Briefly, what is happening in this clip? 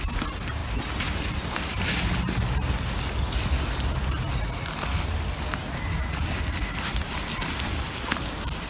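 Footsteps of a person walking a dog on a lead along a woodland path, with rustling and soft knocks from handling the phone.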